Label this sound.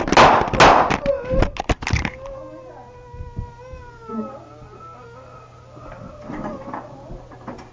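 door, scream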